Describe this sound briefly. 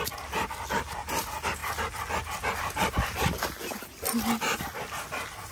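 A dog panting fast and hard close to the microphone, a quick rhythmic run of breaths after running and play.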